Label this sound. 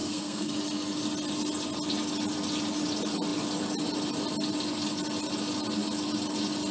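washing machine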